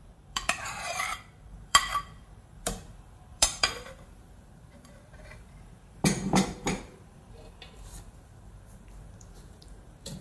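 A metal spoon scraping and tapping mashed pumpkin out of a ceramic bowl into a stainless steel mixing bowl: a few sharp clinks and short scrapes, spaced a second or more apart. Near the end a wire whisk starts stirring in the bowl.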